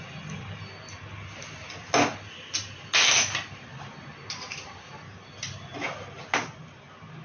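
Knocks and clicks of a plastic dome CCTV camera and a screwdriver being handled and set down on a desk while the camera is taken apart: two loud knocks a little over one and a half and two and a half seconds in, the second longer, then several lighter clicks, over a low steady hum.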